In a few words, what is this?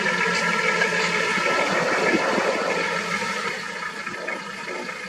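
engine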